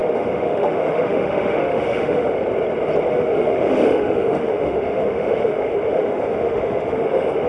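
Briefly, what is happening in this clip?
Aprilia SportCity scooter's engine running at a steady cruise, with road and wind noise, picked up by a dashcam mounted on the bike. The drone holds even throughout, with a few faint ticks.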